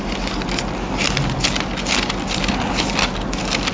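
Bible pages being turned while the Galatians passage is looked up: scattered faint rustles and soft clicks over a steady low hum.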